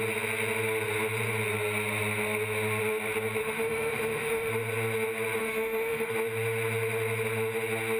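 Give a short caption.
DJI Flame Wheel 450 quadcopter's four brushless motors and propellers running steadily, heard up close from the camera on its frame: a steady drone with a strong held tone that shifts slightly in pitch now and then as the motors adjust.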